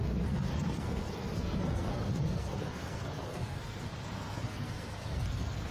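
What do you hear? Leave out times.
Heavy rain pouring steadily, with rolling thunder.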